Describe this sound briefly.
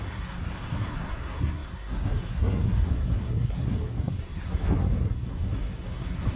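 Wind buffeting the camera microphone.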